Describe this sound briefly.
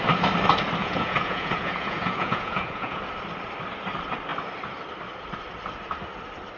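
Steam-hauled train passing by.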